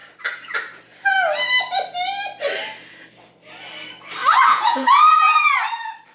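Two women laughing hard, in two bouts of high-pitched, squealing laughter with a short lull between.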